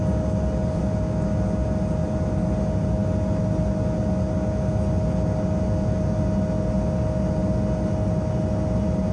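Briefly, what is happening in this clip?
Cabin noise inside an Embraer E175 climbing after takeoff: a steady low rumble of airflow and the wing-mounted GE CF34 turbofan engines, with a constant hum tone over it.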